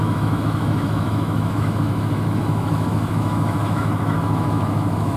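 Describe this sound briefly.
Vehicle engine running steadily, a low even drone heard from inside the car's cabin.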